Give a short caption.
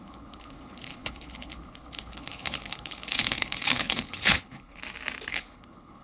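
A thin plastic sheet being peeled away from the set edge of a model-water resin pour, with irregular crackling, scratching and tearing sounds as it comes free.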